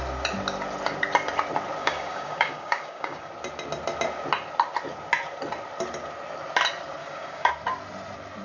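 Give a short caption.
Mutton frying in an aluminium pressure cooker with a steady sizzle. Many sharp clicks and scrapes come from a spoon scraping yogurt-spice paste out of a bowl into the pot and stirring it.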